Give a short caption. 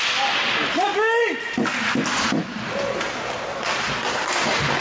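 Hockey sticks clacking and slapping the puck during play.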